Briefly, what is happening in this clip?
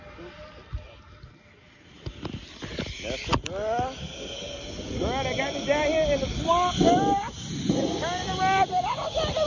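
A person crying out in high, wavering, wordless cries while speeding down a zipline, over a rushing noise.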